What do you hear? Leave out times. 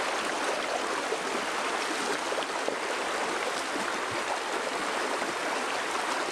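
Shallow stream running fast over rocks, a steady rush with splashing from people sitting and wading in the water.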